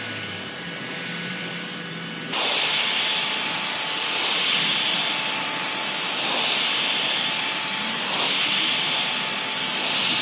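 Heat gun on its low setting blowing hot air onto a steel ring gear: a steady rushing hiss that steps up louder about two and a half seconds in, then swells and fades gently as the gun is moved over the gear.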